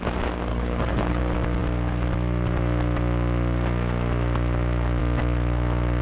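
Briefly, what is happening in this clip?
Blade Nano QX micro quadcopter's brushed motors and propellers buzzing loudly as heard on board, a steady hum of evenly spaced tones over a noisy rush.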